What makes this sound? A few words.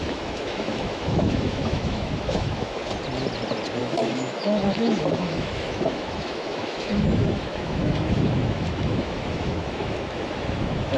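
wind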